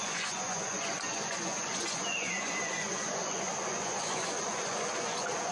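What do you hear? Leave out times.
Steady high-pitched insect drone.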